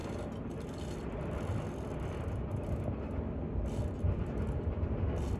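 Construction machinery engine running steadily with a low rumble, with scattered light rattles and clinks.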